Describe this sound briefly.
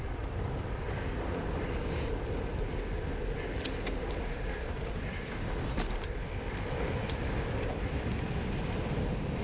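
Steady wind rush on a handlebar-mounted action camera's microphone, mixed with bicycle tyre noise on asphalt as a gravel bike rolls along.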